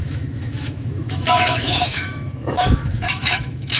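German shepherd puppies' muzzles knocking and pushing a steel food bowl across concrete as they eat. The bowl clatters and rings about one and a half seconds in and again near three seconds, then gives quick light clinks.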